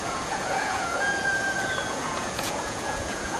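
A rooster crowing faintly, one drawn-out call between about a half and two seconds in, over a steady outdoor hiss.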